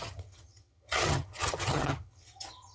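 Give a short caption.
Plastic basins shifted and bumped on a concrete shelf while a small canister of insecticide dust is shaken into them, in three short bursts of scraping and rattling with a few soft thuds.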